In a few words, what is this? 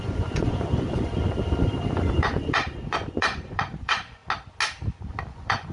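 hammering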